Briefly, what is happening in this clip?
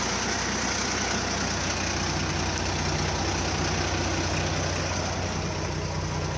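2007 Sterling dump truck's diesel engine idling steadily with the hood up, a little louder as the microphone passes close to the engine bay.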